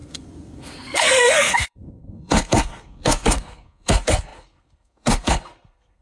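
A brief loud rushing sound about a second in. Then an AR-15-style rifle fires in quick pairs: four double-taps over about three seconds.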